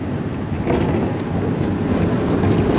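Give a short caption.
A moving road vehicle heard from inside the cabin in heavy rain: steady engine and road noise with rain beating on the windows and body.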